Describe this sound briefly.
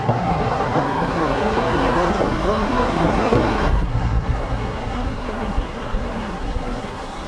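Tram running in on its rails toward the platform, its rolling and wheel noise growing louder as it comes close.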